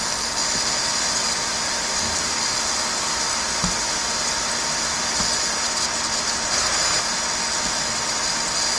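Steady low background hiss of the recording's noise floor, with one faint click about three and a half seconds in.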